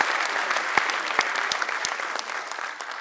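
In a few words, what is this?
applause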